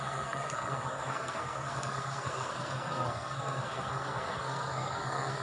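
A four-wheel-drive jeep's engine idling, a steady low hum with a faint hiss over it.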